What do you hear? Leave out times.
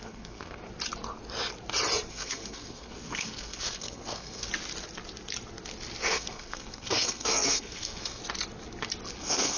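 Eating sounds: a person biting, tearing and chewing braised pork rib meat off the bone. Irregular wet clicks run throughout.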